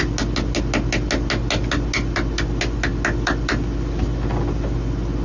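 A person clapping his hands, about twenty quick, even claps at roughly five a second, stopping a little before three and a half seconds in.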